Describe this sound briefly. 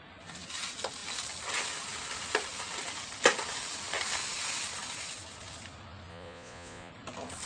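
Dry, dusty concrete mix poured in a steady stream into a plastic bucket.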